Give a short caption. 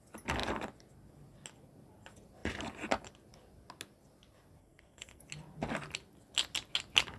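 Hard lumps of grey edible clay (nakumat) clattering and knocking against each other as a hand rummages through them in a cardboard box.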